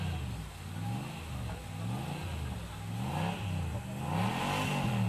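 Off-road 4x4 truck engine revving up and down over and over, the pitch rising and falling several times in a row as the throttle is worked.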